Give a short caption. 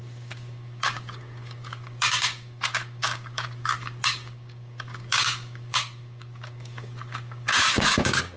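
Sharp plastic clicks as a Beyblade Burst top, Dusk Balkesh, is handled and fitted to its launcher.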